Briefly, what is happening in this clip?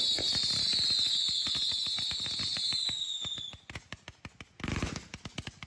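A fireworks finale barrage.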